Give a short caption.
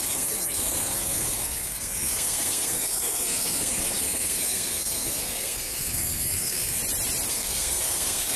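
Sea surf breaking and washing up a pebble beach.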